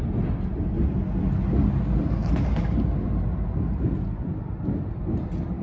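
Union Pacific local's diesel locomotives running, a deep steady rumble.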